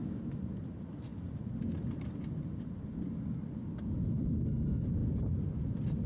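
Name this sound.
thunder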